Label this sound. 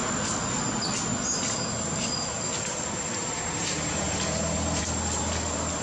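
outdoor ambience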